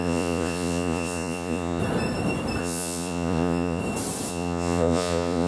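New Jersey Transit Multilevel coaches rolling past close by, with a dense rumble and clatter of wheels on rail. A thin, steady high-pitched wheel squeal runs throughout, and a lower squeal joins about four and a half seconds in.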